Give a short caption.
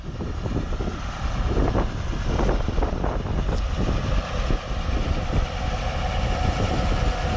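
Small farm tractor's engine running as it tows a wagon along, with the wagon knocking and rattling over the lane.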